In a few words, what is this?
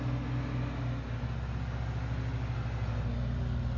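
engine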